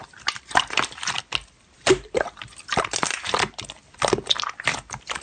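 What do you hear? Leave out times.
Clear slime being stretched and pressed by hand, giving irregular wet clicks and small crackling pops.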